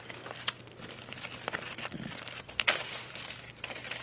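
Zip-top plastic bag and foil candy wrapper crinkling on and off as they are handled, with a few sharper crackles, the clearest about a second in and again near the end.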